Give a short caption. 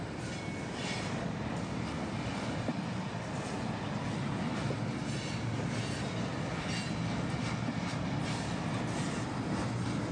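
Freight cars rolling past at close range: a steady, loud rumble of steel wheels on rail, broken now and then by short, high-pitched wheel squeals.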